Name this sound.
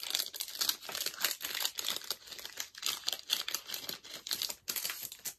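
card pack wrapper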